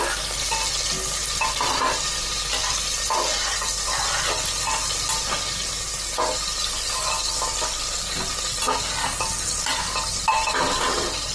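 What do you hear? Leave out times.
Onions frying in hot oil in a metal pot, a steady sizzle, while a spoon stirs them, scraping and knocking on the metal with frequent short ringing clinks. The onions are being cooked until they turn red-brown.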